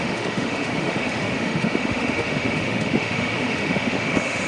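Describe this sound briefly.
Cockpit noise of a Cessna 172 rolling out on the runway just after landing: the four-cylinder engine idling and the propeller turning, with a steady whine over the top.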